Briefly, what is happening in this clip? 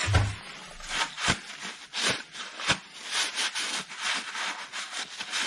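A cloth rag rubbing and wiping over a car's metal oil sump in quick, irregular strokes.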